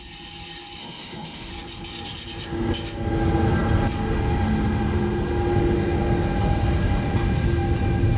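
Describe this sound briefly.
Freight train of chemical tank containers hauled by a pair of Renfe class 253 electric locomotives.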